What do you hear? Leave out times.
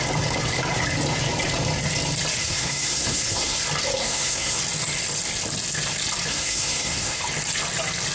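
Kitchen tap running into a sink while a milkfish is rinsed and cleaned under it.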